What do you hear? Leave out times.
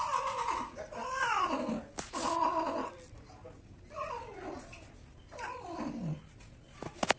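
Cats caterwauling during mating.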